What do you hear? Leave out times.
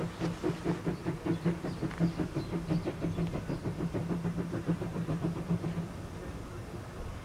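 Saxon VII K (class 99.73-76) narrow-gauge steam locomotive working slowly.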